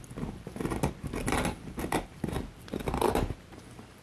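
A young dog gnawing on a big knuckle bone: short, irregular scrapes and bites of teeth on bone, about six in four seconds.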